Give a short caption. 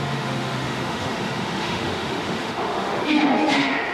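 Commercial kitchen noise: a steady rumble of running equipment.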